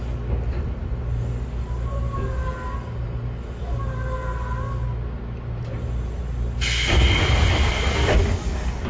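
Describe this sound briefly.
Inside a Tobu 6050 series train car: a steady low rumble with faint wavering whines.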